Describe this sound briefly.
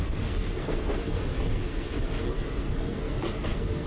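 Passenger train on the State Railway of Thailand running along the track: a steady rumble of wheels on rail with scattered clicks as the wheels cross rail joints, heard from inside the carriage.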